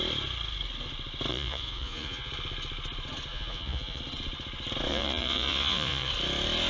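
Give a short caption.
Enduro dirt bike engines running and being blipped at low speed.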